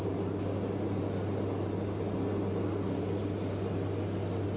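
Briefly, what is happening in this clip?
Single-engine propeller aircraft's engine and propeller running at a steady low drone, heard from inside the cabin.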